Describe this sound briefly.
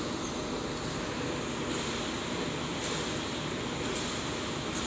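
Vaner V-S35 copper wire granulator line running, with its vibrating screen shaking copper granules: a loud, steady machine din.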